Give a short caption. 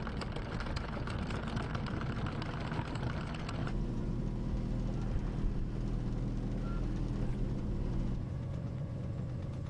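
Sailboat's inboard engine running under way while anchoring, its pitch stepping up and down several times as the throttle changes.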